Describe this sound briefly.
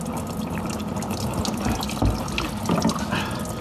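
Diesel fuel pouring and splattering out of a fuel filter housing that has just been unscrewed, streaming over a gloved hand and dripping onto the plastic undertray in a steady patter of small drips.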